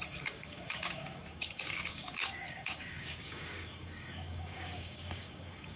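Iron chain and padlock being handled at a metal door: scattered metallic clicks and clinks, with one sharp click about two and a half seconds in. Crickets chirr steadily and high behind them.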